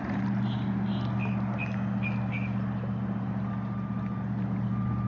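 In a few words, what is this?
motor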